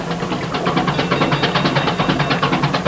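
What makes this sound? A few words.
boat engine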